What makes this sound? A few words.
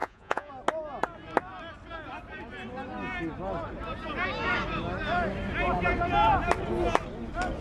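clapping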